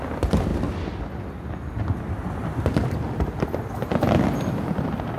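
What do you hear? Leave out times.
Aerial fireworks display: a continuous barrage of bangs and crackling bursts.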